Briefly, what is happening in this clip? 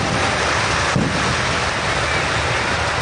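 Aerial fireworks going off: a dense, steady crackle and fizz of rockets and falling sparks.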